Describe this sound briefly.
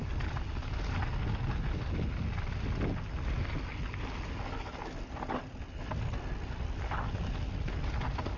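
Mountain bike riding down a dirt trail: tyres rolling over dirt and rock, with wind buffeting the microphone. The bike gives short knocks and rattles over bumps now and then.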